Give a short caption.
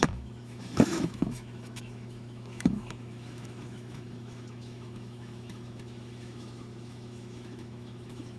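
A steady low electrical-sounding hum.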